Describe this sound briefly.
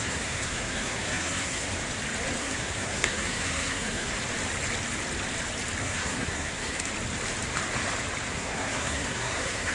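Steady wash of indoor swimming-pool water noise, with a few faint taps.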